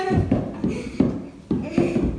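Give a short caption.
Balls being dribbled on a hardwood floor, bouncing with irregular low thuds, over children's voices.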